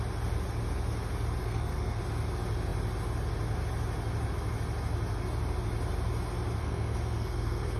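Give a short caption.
A truck-mounted crane's diesel engine running steadily at a constant speed while it holds a load, a low, even drone with no revving.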